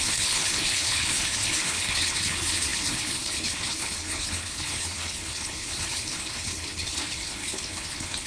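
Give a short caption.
Pomfret fish shallow-frying in hot oil in a cast-iron pan, a steady sizzle.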